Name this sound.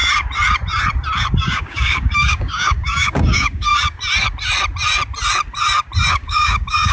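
bird of prey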